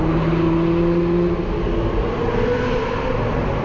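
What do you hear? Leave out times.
Ferrari 458 Spider's V8 engine and exhaust pulling at steady highway revs.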